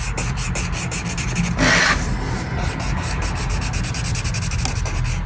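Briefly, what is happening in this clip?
Paper blending stump rubbing graphite into sketchbook paper in small shading strokes, a faint steady scratchy rubbing.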